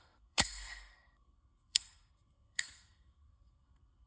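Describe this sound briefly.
Beretta 92XI pistol being handled.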